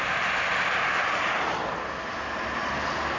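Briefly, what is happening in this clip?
A Tatra KT4D tram passing amid city road traffic. Wheel and motor noise and passing cars rise and fall in several waves.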